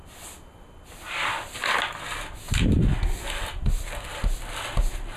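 Angle broom sweeping a hard floor in short scratchy bristle strokes, about two a second, then sweeping debris into a plastic dustpan. There is a dull thump about two and a half seconds in.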